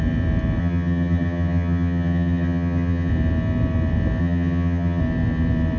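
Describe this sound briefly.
Airliner cabin noise of an Airbus A321 climbing after takeoff: its jet engines running steadily, a loud low rumble with several steady humming tones over it.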